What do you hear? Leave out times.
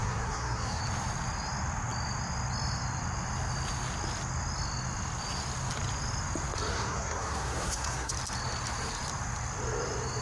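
Crickets chirping.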